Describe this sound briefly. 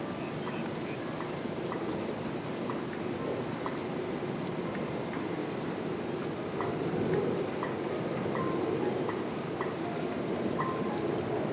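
Steady insect chorus: a constant high-pitched drone on two pitches, over faint outdoor background noise.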